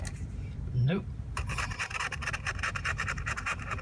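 Plastic scratcher scraping the coating off a scratch-off lottery ticket in rapid short strokes, briefly at the start and then in a fast continuous run from about one and a half seconds in until just before the end.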